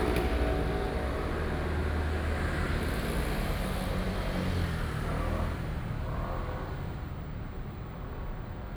From the main road to the small street, Various shops, traffic sound
New Taipei City, Taiwan, 25 July 2015, ~18:00